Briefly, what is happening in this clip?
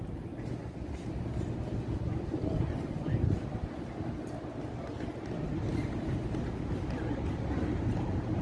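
City street noise.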